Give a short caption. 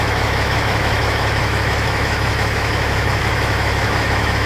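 Diesel engine of a Freightliner semi tractor idling steadily.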